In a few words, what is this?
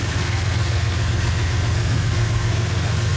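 diesel locomotive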